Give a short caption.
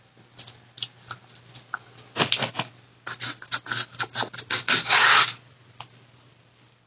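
A craft stick working thick glittery paint onto a small canvas and in a paint cup: irregular taps, clicks and scratchy scraping strokes.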